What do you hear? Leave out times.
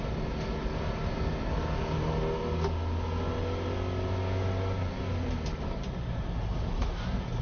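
1971 Honda N600's air-cooled 599 cc two-cylinder engine, heard from inside the cabin, revving up and falling back again and again as the car is driven hard.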